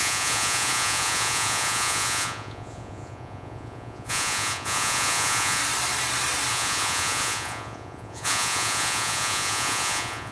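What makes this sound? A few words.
pre-rinse sprayer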